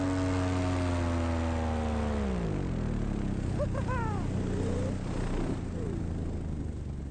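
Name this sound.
paramotor engine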